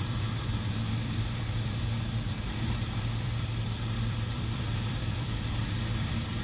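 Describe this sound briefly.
Four Merlin V12 piston engines and propellers of an Avro Lancaster bomber running steadily in level flight, a loud, even low drone heard from inside the mid-upper turret.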